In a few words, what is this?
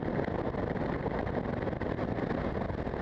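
motorcycle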